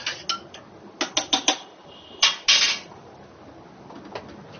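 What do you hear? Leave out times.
A metal spoon or ladle clinking and scraping against a metal cooking pot while stirring coconut milk.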